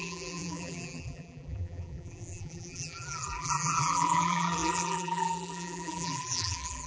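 A car spinning donuts: its tyres squeal steadily while the engine revs dip about half a second in, climb again through the middle and fall off near the end.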